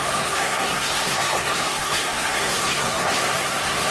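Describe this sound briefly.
Steady rush of a jet of water pouring and splashing into an inflatable paddling pool as it fills.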